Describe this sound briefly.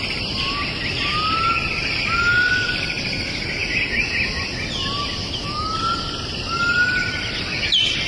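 Birds calling throughout, with short rising chirps often in pairs and quick falling whistles now and then, over a steady high hiss of insects.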